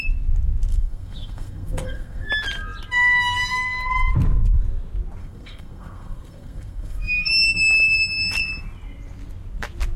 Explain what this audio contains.
Rusty church gate
Opening and closing a rusty gate into a graveyard
Recorded with ZoomH5
squeak, rusty, squeaky, open, gate, close, church